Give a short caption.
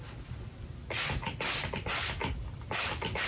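Hand-pumped trigger spray bottle spraying a paper towel: faint room tone.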